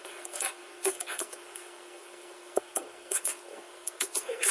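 Typing on a computer keyboard: irregular, quick keystrokes in small clusters, as a word is typed into a script.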